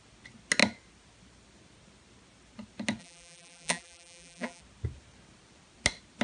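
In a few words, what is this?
lock pick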